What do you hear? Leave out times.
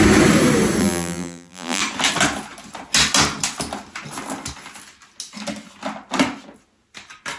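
Corded upright vacuum cleaner running.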